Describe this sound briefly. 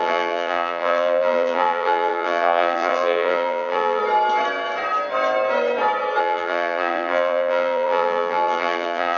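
A ring of six church bells being rung full-circle by hand in steady, even succession, one bell after another. The tenor weighs 7-3-5 cwt in A-flat, the back five were cast in 1815 by William Dobson and the treble in 1870 by John Warner & Sons.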